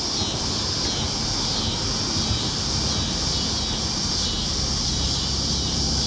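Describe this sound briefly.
Steady chorus of insects in summer vegetation: a continuous high-pitched drone with a fine, fast pulsing, over a low background rumble.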